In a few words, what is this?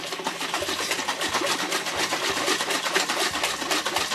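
shaker bottle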